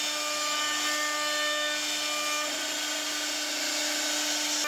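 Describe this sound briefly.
CNC router spindle running with a steady whine as its bit carves a wooden bed panel.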